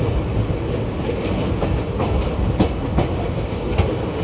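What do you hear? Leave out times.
Express passenger train running at speed, heard from aboard a coach: a steady rumble and rush of noise with irregular clickety-clack of the wheels over rail joints.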